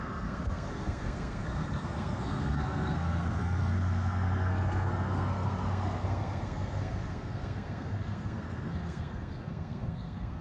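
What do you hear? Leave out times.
Street traffic ambience: a car passes through the intersection.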